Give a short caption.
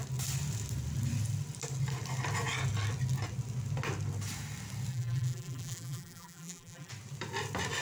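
Besan-batter-coated vegetable tikkis shallow-frying in oil on a tawa, with a faint sizzle. A spatula scrapes and taps against the pan as the tikkis are turned over.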